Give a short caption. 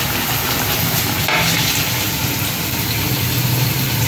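Oil sizzling steadily as besan-battered slices deep-fry in a wok over a gas burner, with a low steady hum underneath.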